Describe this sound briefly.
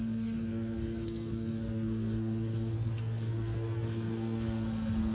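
A motor vehicle engine idling steadily.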